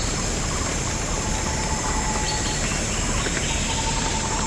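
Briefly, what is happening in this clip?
Bornean rainforest ambience: a steady high drone of cicadas and crickets.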